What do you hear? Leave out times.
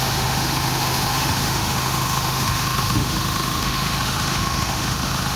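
Small engine of a hand-held brush-cutter wheat reaper running steadily as its blade cuts standing wheat.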